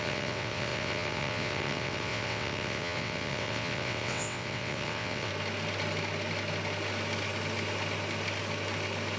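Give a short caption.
Small electric motor of a wood lathe running at constant speed, with a steady low hum under an even hiss, as the turned wooden bowl spins on its faceplate during polishing.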